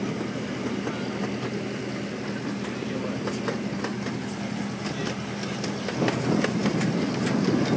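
Miniature park train running on its track: a steady low engine hum with the wheels clicking over the rails, turning louder and rougher about six and a half seconds in.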